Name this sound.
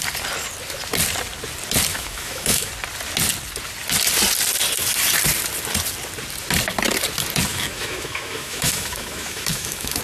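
knocking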